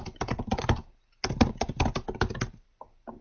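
Typing on a computer keyboard: two quick runs of keystrokes with a short pause between them, then a few scattered key presses near the end.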